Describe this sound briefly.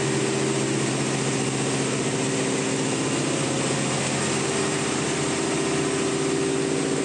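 Ship's marine diesel engine running in the engine room: a loud, constant drone with several steady low hum tones.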